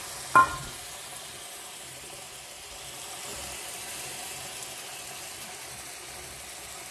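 Spiced onion and gram-flour masala sizzling steadily in oil in a steel kadhai while tamarind pulp is strained into it. A steel spoon strikes the steel strainer once, with a short metallic ring, about half a second in.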